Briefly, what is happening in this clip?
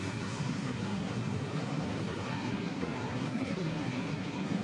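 Passenger coaches of a train rolling past at speed: a loud, steady wheel-on-rail noise.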